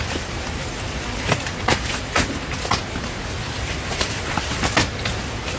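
A near-silent background broken by a few short, sharp cracks: three close together about one and a half to two and a half seconds in and one more about four and a half seconds in. These are bare feet snapping dry twigs in leaf litter.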